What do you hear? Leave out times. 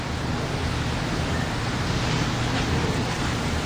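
A loud, steady hiss of heavy thunderstorm rain, with a low hum underneath.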